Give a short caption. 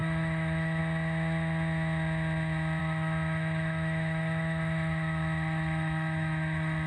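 O.S. 55 AX two-stroke glow engine of a World Models Ultimate 40S model plane running steadily in flight, heard close up from the airframe.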